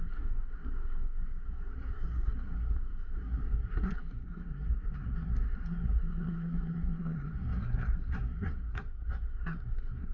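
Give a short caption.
Embraer E190 airliner's landing rollout heard inside the cockpit: a loud, steady low rumble from the wheels and twin turbofans on the runway.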